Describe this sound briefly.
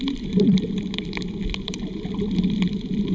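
Muffled underwater water sound picked up by a submerged camera: a low, rumbling wash with a few stronger surges and a faint fine crackle.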